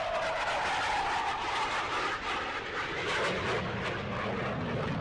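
Douglas A-4 Skyhawk jet making a fast flyby: a loud, steady jet rush with a whine that falls in pitch as it passes, the sound turning deeper near the end.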